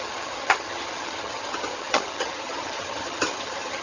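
A steel ladle stirring a tomato gravy in a stainless-steel kadai, clinking against the pan about four times over a steady sizzle from the cooking gravy.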